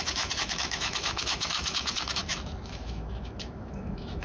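Baking powder being shaken into the mixing bowl: a fast, even dry scratchy rasping of about eight strokes a second, which stops about two and a half seconds in, followed by a few faint light taps.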